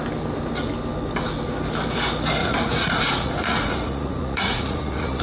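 Close handling sounds at a plate of mussels: soft rubbing and scraping as rice is pinched by hand from a wooden bowl, with three sharp clicks of dish, spoon or shell about three, three and a half and four and a half seconds in.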